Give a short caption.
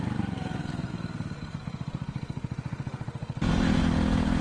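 125cc motorcycle engine running under way, its pitch rising and falling with the throttle, over steady wind and road noise.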